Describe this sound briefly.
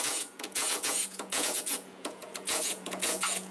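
A cordless power tool running in short bursts as it backs the bolts out of a truck's rear differential cover.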